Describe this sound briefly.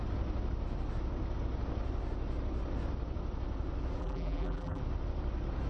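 Mud boat's surface-drive mud motor running at speed, its propeller throwing up a rushing, hissing wash of spray.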